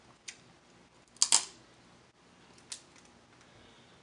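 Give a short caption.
Cooked snow crab and blue crab shells being snapped and cracked apart by hand: a string of sharp cracks and clicks at irregular spacing.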